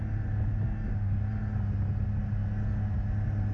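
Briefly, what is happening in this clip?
Classic trials car's engine driving up a muddy track under load.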